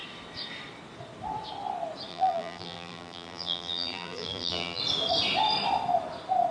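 Pigeons cooing in two runs of low, wavering phrases, the first about a second in and the second around the middle. Small birds chirp high above them throughout, busiest in the second half.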